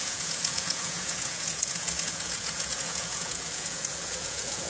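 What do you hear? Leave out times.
N gauge model trams running round the layout: a steady whir of their small electric motors and wheels on the rails.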